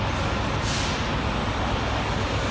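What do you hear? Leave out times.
Electric motors and a pump inside a running vertical form-fill-seal packing machine: a steady mechanical running noise with a deep hum.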